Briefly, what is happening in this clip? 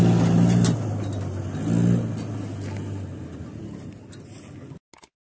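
Pickup truck driving past close by and pulling away down a dirt track.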